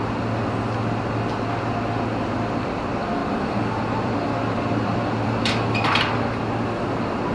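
Steady running noise inside a moving passenger train carriage, with a constant low hum from the air conditioning. A short burst of metallic noise a little after five and a half seconds in.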